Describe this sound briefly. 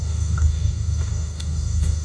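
Macaques right at the microphone.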